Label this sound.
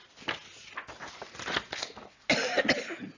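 cough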